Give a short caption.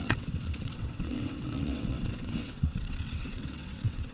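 2014 KTM 250 XC-W two-stroke dirt bike engine being ridden hard, revving up and easing off again several times as the rider works the throttle over a rough trail. Short knocks and rattles from the bike over bumps run through it.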